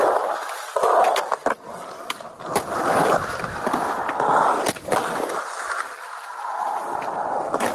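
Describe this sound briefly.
Skateboard wheels rolling over concrete in a skatepark bowl, swelling and fading as the board carves up and down the transitions. Several sharp clacks of the board popping and landing break in through it.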